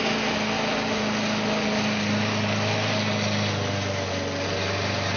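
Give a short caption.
Petrol lawn mower engine running steadily while it is being worked on.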